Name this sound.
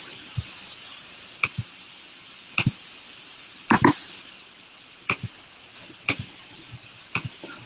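computer click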